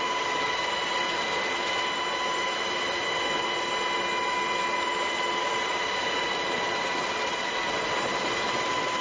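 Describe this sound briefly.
Inside an HH-60 Pave Hawk helicopter cabin, the turbines and gearbox give a steady high-pitched whine.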